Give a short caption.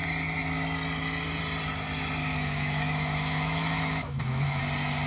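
Steady mechanical drone from an off-road four-wheel drive working on a steep slope. It holds one pitch.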